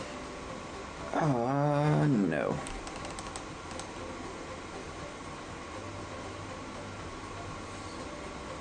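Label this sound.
human voice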